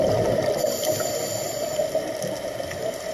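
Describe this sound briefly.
Scuba diver breathing through a regulator underwater: a short hiss of inhalation.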